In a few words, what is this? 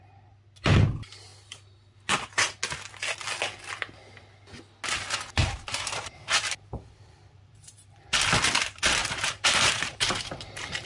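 tape and plastic bag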